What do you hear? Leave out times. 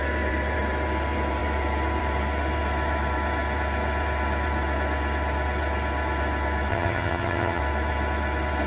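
Small CNC turning lathe running its automatic cycle, the spindle turning an aluminium workpiece as the tool cuts it: a steady low hum with several steady higher tones over it.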